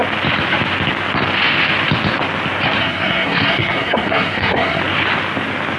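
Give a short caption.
Chickens clucking.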